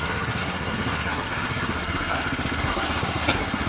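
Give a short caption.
Woodland Mills HM126 portable sawmill's gas engine idling steadily, not cutting.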